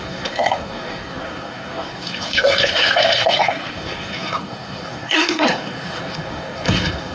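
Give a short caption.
Scattered clicks and a brief rattle of small items being handled.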